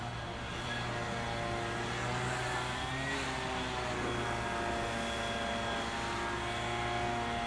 Park Ave, Baltimore, MD, USA - Leaf blower and traffic
A recording of someone using a leaf blower nearby as well as the sounds of local traffic. Recorded using the onboard H4n condensor microphones.